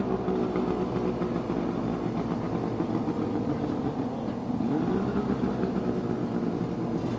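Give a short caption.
Several two-stroke outboard racing hydroplanes running flat out across the lake, their engines giving a steady high whine at a few different pitches.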